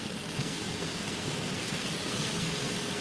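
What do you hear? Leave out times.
Heavy rain on a moving car together with the hiss of tyres on a wet freeway, heard from inside the cabin. It is a steady noise.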